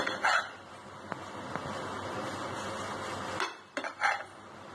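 Kitchen knife knocking and scraping against a ceramic plate while crusts are cut off slices of bread: a few light clinks, the sharpest about three and a half seconds in, over a steady faint hiss.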